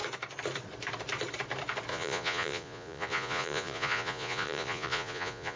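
Typing on an Ajazz AK510 mechanical keyboard with tactile Cherry MX Brown–type switches and PBT double-shot keycaps: a quick, uneven run of key clacks with a brief lull about two and a half seconds in.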